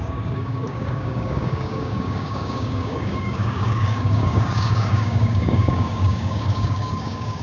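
A motor vehicle's engine passing close: a low steady hum that grows louder to about five and a half seconds in, then eases off, with a thin steady whine over it.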